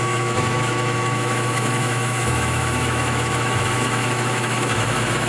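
Drill press running with a small buffing wheel in its chuck, a steel double-bit axe head pressed against the wheel to polish it: a steady motor hum with an even hiss.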